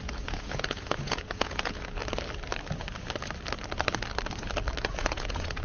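Heavy rain falling close by, a dense, irregular patter of sharp drop taps over a low rumble.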